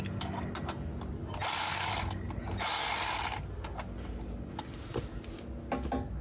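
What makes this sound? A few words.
electric ratchet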